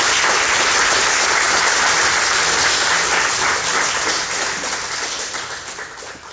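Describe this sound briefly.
Audience applauding: a first clap.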